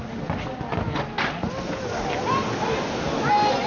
Pasaje Puertito Sau, El Puertito, Santa Cruz de Tenerife, Hiszpania - Nightfall at El Puertito
Everybody already left the beach. Two girls are still dancing. Kids don't want to go back home.
10 February 2019, ~18:00